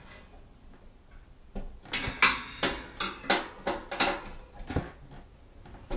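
Screwdriver and hands clinking and rattling against the sheet-metal housing of a Broan 655 bathroom heater and exhaust fan: a quick run of about a dozen sharp metallic clinks over roughly three seconds, then a duller knock near the end.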